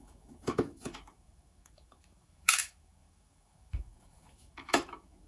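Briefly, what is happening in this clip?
Irregular clicks and light knocks from a screwdriver, screws and the plastic housing and cover panels of an NEC M300X projector being taken apart by hand. About fifteen short clicks, spaced unevenly.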